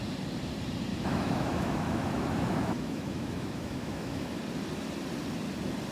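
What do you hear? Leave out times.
Heavy ocean surf breaking and washing in over shoreline rocks.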